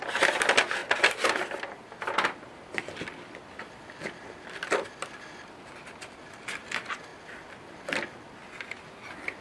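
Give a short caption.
Paper leaflets and clear plastic packaging handled by hand: intermittent rustling and crinkling.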